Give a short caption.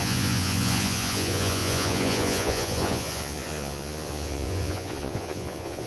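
Motor yacht's engines running steadily underway, a low drone mixed with the rush of wind and water along the hull.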